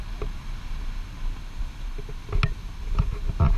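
Steady low rumble of wind on the microphone, then a run of sharp footsteps on a dirt trail from about two and a half seconds in.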